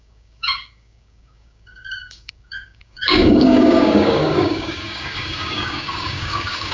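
A few brief faint squeaks and clicks, then about halfway through a sudden rush of water as the American Standard Instanto toilet flushes, loudest at first and easing to a steady flow of water through the bowl.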